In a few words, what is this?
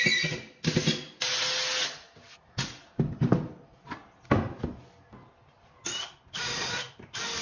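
cordless drill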